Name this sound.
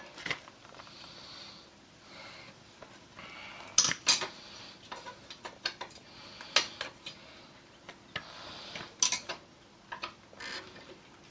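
hammer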